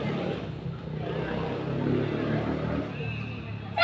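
Indistinct background voices and outdoor ambience with a low rumble. Right at the end a loud, sharp martial-arts shout (kihap) begins as a kick is thrown.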